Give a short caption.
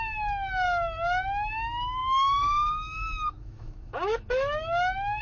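Emergency vehicle siren wailing.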